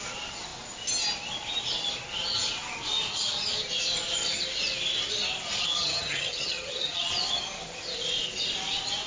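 Small birds chirping busily in the background, a steady stream of short high chirps. A single sharp click about a second in.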